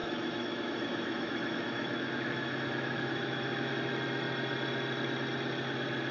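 Boye & Emmes 16-inch engine lathe running steadily during a turning pass on a steel wheel spacer: an even machine hum with a hiss, unchanging throughout.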